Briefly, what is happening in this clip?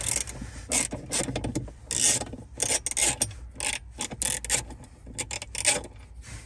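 Socket ratchet clicking in short, repeated runs of strokes as it loosens a 10 mm bolt holding a metal plate.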